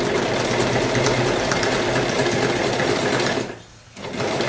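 Keller-51 sewing machine running, stitching through thin vinyl-coated fabric with a steady hum and rapid needle ticking. It stops briefly about three and a half seconds in and starts again.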